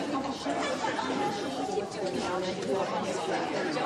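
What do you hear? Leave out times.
Indistinct background chatter: several people talking at once, with no single clear voice.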